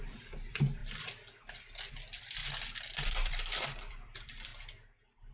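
Trading cards handled and flipped through by hand: a run of light clicks and slides as the cards tap and rub against each other, with a louder papery rustle about two and a half to three and a half seconds in.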